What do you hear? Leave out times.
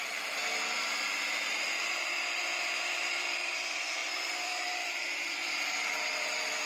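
Gaocheng GC-WL355G 355 mm abrasive cut-off saw running steadily with a high whine, its disc grinding through steel bar.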